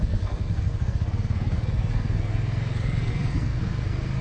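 A vehicle engine running with a low steady hum that rises slightly in pitch about halfway through.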